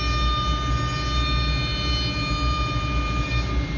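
A CNC router running a job: a steady high spindle whine with overtones over the low, continuous drone of a three-phase fine dust extractor.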